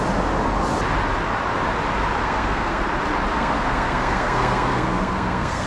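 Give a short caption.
Road traffic on a busy street: cars passing with a steady rumble of engines and tyres.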